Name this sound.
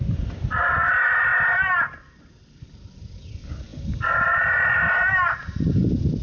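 dinosaur sound effect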